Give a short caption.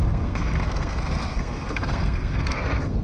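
Downhill mountain bike descending a trail: wind buffeting the action camera's microphone and tyres rolling over dirt, with scattered sharp clicks and knocks from the bike over bumps.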